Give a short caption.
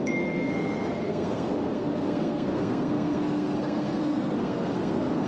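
Motorcycle engine running at a steady cruising speed, heard through heavy wind rush on the onboard camera's microphone.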